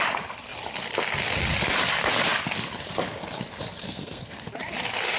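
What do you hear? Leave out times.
Homemade firework fountain burning: a hissing spray of sparks broken by irregular sharp cracks and pops.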